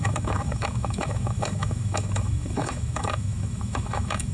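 Scattered small clicks and scrapes of fingers turning the base of a plastic screw-on wire terminal, with a sharper click about three seconds in, over a steady low hum.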